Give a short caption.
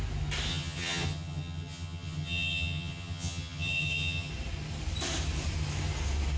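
Steady low rumble of road traffic.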